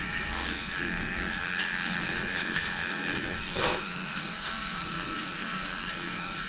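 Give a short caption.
Electric dog clippers running steadily while shaving the hair between a dog's paw pads.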